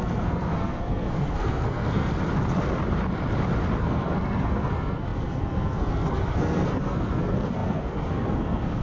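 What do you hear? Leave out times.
Wind rushing over the microphone of a camera on a moving bicycle, a steady low rumble that stays even throughout.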